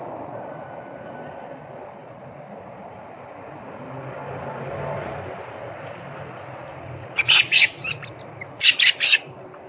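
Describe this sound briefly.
Long-tailed macaques calling.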